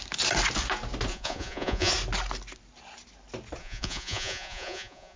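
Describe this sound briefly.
Handling noise from fitting parts onto a machine: a few light clicks and knocks.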